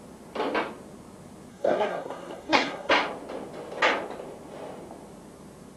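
About five knocks and clatters against metal rabbit restraining yokes as rabbits are handled and settled into them, each fading quickly.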